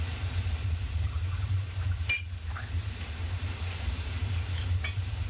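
Steady low rumble with a hiss, broken by two short, light clinks, one about two seconds in and one near the end.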